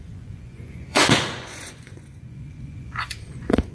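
A scoped crossbow firing: one sharp, loud snap about a second in, dying away over about half a second. Two fainter sharp knocks follow near the end.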